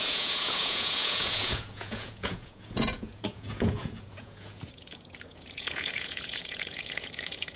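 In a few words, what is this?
stockpot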